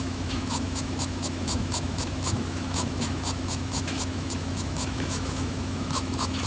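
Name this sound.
pencil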